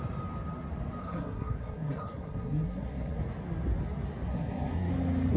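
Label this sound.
wheel loader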